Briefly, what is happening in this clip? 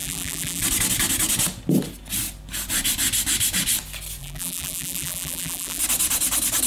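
Hand-held nail file rubbing back and forth across a sculpted acrylic nail, in long runs of quick filing strokes broken by short pauses.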